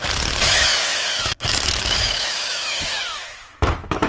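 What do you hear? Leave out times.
Impact wrench spinning out the ring-gear bolts of a Dana 44 Powr-Lok differential, in three bursts.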